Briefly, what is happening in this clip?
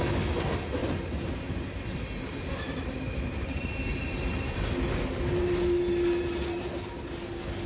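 Empty coal hopper cars of a freight train rolling past with a steady rumble and wheels clacking over the rail joints. Faint wheel squeals come through now and then.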